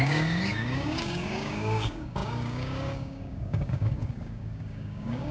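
Chevrolet Corvette C7 ZR1's supercharged 6.2-litre V8 accelerating hard, heard from inside the cabin: the engine note climbs steeply, drops at an upshift about two seconds in, climbs again and holds, then rises once more near the end.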